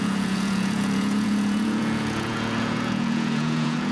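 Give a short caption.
BMW 325ti Compact's 2.5-litre straight-six, heard inside the cabin, revving up and down through the gears at speed, with the revs dropping several times for corners, over steady road noise.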